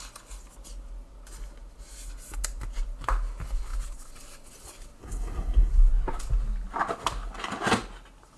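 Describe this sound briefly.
Trading-card packaging being torn and cut open, with crinkling wrappers and scattered light clicks and scrapes from handling cards on a table.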